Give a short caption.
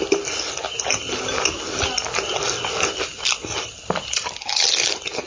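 Crunching and chewing of pani puri.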